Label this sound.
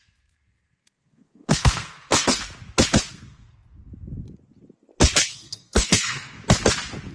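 suppressed rifle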